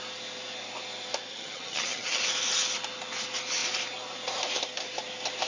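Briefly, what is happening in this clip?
Vacuum cleaner running steadily, its hose nozzle sucking dust and debris from the underside of a Roomba robot vacuum. A steady hum with a held mid-pitched tone runs throughout.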